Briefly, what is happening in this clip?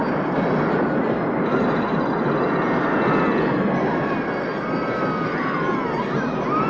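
A roller coaster train running along its track with a steady rushing rattle. Short rising-and-falling screams, likely from the riders, come again and again over it.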